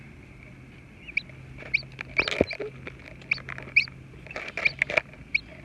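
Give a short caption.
Baby chick peeping.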